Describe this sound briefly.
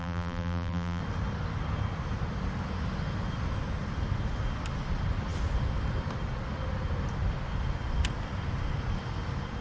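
Wind rumbling on the camera microphone, a steady low rush with a few faint clicks.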